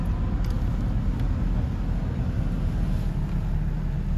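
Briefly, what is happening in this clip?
Vehicle engine running at low speed, heard from inside the cab as a steady low rumble with a faint hum.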